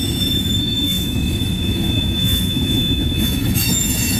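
Freight train of tank cars rolling past: a steady low rumble of steel wheels on the rails, with a thin, steady high wheel squeal over it and a few brief hissing screeches near the end.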